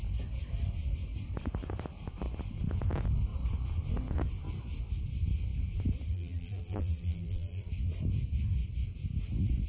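A steady, high-pitched chorus of insects shrilling with a fast pulsing, over a low rumble. A few sharp clicks cut through, the loudest about two and a half seconds in.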